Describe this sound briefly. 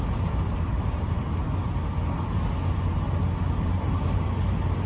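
Steady low rumble of a running motor vehicle, unchanging throughout.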